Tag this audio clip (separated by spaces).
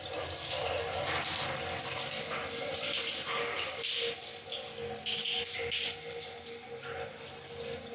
having bathroom